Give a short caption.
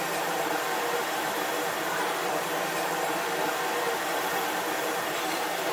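Electric straight die grinder running at high speed with a grinding stone on a bearing-steel machete blade. Its whine wavers and dips in pitch as it is pressed into the work.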